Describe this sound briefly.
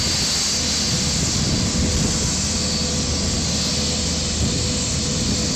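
Bell 206 L4T TwinRanger helicopter running on the ground on its skids: a loud, steady turbine whine over the rotor noise.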